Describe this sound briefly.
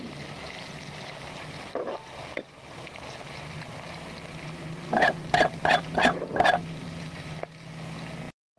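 Ghee and cumin seeds frying in a metal pan over a wood fire, a steady sizzling hiss with a few sharp ticks.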